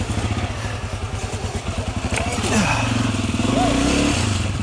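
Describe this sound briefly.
Dirt bike engine running at low revs with a steady chugging beat as it rolls down a steep trail.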